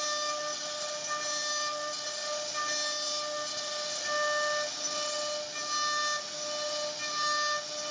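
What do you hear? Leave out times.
CNC router spindle whining steadily as its bit carves relief into a wooden panel, with the hiss of cutting wood.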